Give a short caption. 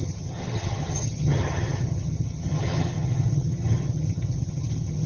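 Steady high-pitched drone of insects in the woods.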